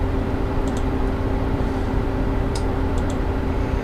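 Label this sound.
clicks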